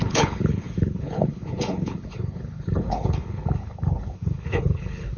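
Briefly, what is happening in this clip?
Brown tabby cat purring steadily while being petted.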